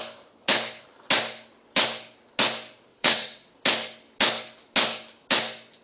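Glock 19 9mm pistol fitted with a screw-on suppressor, fired ten times in a steady string, about one and a half shots a second; each shot is a sharp report that dies away quickly.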